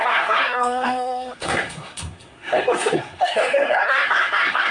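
Young men laughing hard, with a long drawn-out voiced laugh early on and a sharp smack about one and a half seconds in and another near the end.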